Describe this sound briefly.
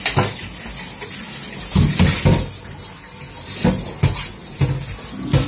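Tap water running into a stainless-steel kitchen sink during hand dishwashing.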